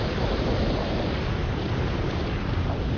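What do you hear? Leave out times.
A snowboard sliding and scraping over snow.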